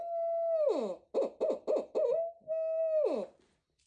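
Tube-style owl hooter call (a brute hoot) blown to imitate an owl. It gives a long held hoot that drops at its end, a quick run of about five short hoots, then another long hoot falling away. This is a locator call used to make turkeys gobble.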